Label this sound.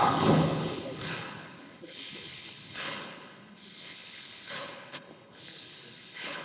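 haka performers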